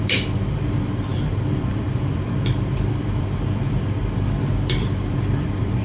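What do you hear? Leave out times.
Metal spoon and fork clinking against a plate of rice while eating: about five separate sharp clinks.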